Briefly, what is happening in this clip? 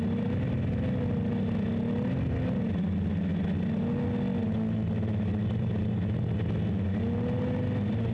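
Loud drone of a hexacopter's six electric motors and 10-inch propellers. The pitch rises and falls again and again as the throttle changes during fast, low flying.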